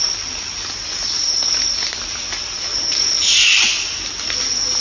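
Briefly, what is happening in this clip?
Rainforest insects keep up a steady high-pitched pulsing drone.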